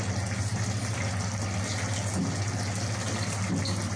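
Pot of rice simmering in chicken stock, bubbling faintly as the last of the water cooks off, over a steady low hum.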